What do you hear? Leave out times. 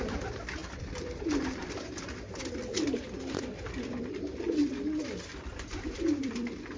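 A flock of racing pigeons cooing continuously, many short overlapping calls at once, while the birds crowd a grain trough to feed.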